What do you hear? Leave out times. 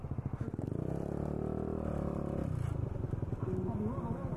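Honda Ruckus scooter's 49cc four-stroke single-cylinder engine running under the rider.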